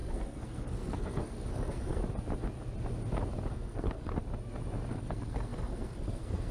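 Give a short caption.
Otam 65 HT motor yacht running at high speed: a deep steady engine rumble under wind buffeting the microphone and the rush and irregular slaps of water along the hull.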